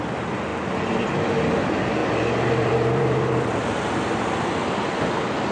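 Fire truck's diesel engine running as it drives slowly past through traffic, its hum swelling about two seconds in and easing off after, over general street traffic noise.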